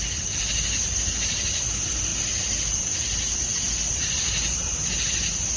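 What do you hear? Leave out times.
Nighttime insect chorus: a steady high-pitched trill with repeated pulsing chirps lower down, ongoing throughout.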